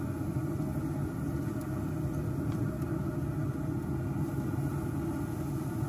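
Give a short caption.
Traeger Ironwood 650 pellet grill running with its lid open, its fan giving a loud, steady low hum. Faint clicks of metal tongs on the grate come now and then as wings are laid on.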